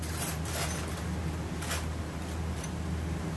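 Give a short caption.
Steady low mechanical hum of workshop machinery, with a few short metallic clinks and scrapes as an automatic-transmission clutch drum and its parts are handled on a metal workbench.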